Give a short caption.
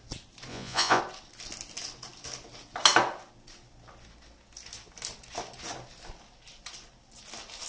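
Kitchen knife cutting into a raw head of white cabbage: irregular crisp crunching and cracking as the blade splits the dense leaves, with a few loud cracks among smaller ones.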